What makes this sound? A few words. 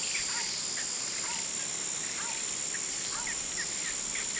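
bird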